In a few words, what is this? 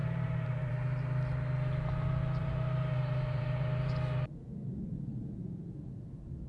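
vehicle engine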